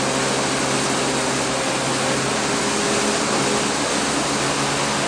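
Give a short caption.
Loud, steady machinery noise from a cruise ship's deck: an even rush with a low hum underneath.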